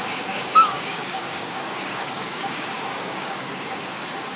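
Insect chirping in a steady rhythm: short trains of about six quick, high-pitched pulses, one train about every second. About half a second in, a single brief chirp that rises and falls is the loudest sound.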